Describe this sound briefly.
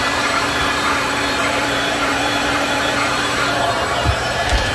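DeWalt heat gun blowing steadily, heating the edges of a Kydex holster to soften them.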